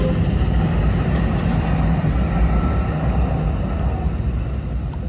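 Steady low rumble of distant engine noise.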